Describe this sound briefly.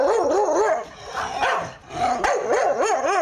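Staffordshire Bull Terrier 'talking': drawn-out, wavering, warbling yowls that come in several runs, mixed with short barks. It is the sound of a dog overexcited at its owner's return.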